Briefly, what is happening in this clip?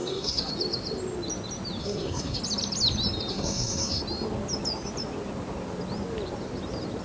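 Countryside birdsong: scattered chirps and short rapid trills from several small birds over a faint steady outdoor background.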